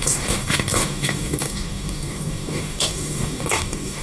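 A metal spoon clicking and scraping against a thin plastic food tray while sauces are stirred and the tray is handled, with scattered light clicks and taps, the sharpest about a second in and about three seconds in.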